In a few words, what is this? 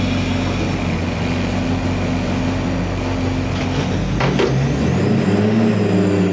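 car engine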